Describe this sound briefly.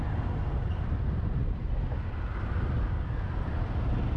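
Road traffic heard from a moving vehicle: a steady low rumble of engine and road noise, with vehicle horns tooting several times.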